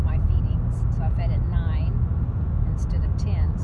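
Steady low road and engine rumble inside a moving car's cabin, with a woman's voice talking at intervals over it.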